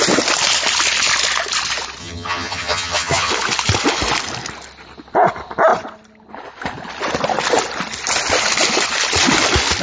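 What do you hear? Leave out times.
Dogs splashing and wading through a shallow muddy pond, the water sloshing in several bouts.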